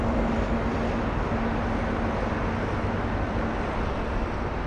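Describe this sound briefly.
Jet engines of a twin-engine widebody airliner landing and rolling out on the runway.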